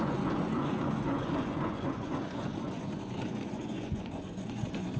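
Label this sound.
model locomotive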